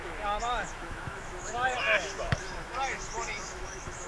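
Voices shouting and calling across a football ground during open play, with one sharp thump about two and a half seconds in.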